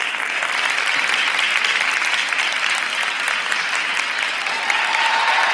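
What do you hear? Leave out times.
Audience applauding in an ice rink arena.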